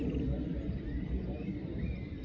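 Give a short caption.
Birds giving a few short chirps.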